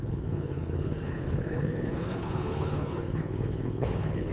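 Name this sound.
motorcycle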